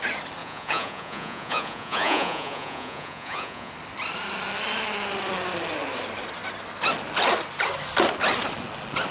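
Traxxas E-Revo 2.0 RC truck driving on concrete. The electric motor whines in short bursts as the throttle is blipped, with tyre scrub. In the middle comes a longer run of whine that falls in pitch as the truck slows.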